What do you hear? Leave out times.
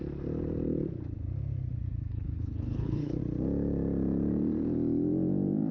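Yamaha WR250F 250cc four-stroke single-cylinder dirt bike engine under hard throttle, its pitch rising and falling again and again as the rider accelerates and backs off. Heard from a helmet-mounted camera.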